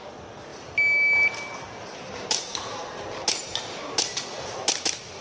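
A shot timer gives one steady, high-pitched start beep lasting about half a second, then a pistol fires a rapid string of shots, a sharp crack roughly every three-quarters of a second, each followed closely by a quieter one.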